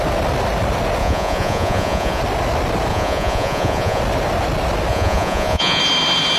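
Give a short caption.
Jet aircraft noise in three cut-together parts: first a steady, even rush of air and engine noise as heard in flight.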